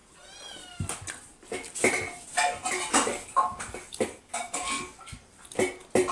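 A small cat meowing again and again in short, high calls, after a sharp click at the very start.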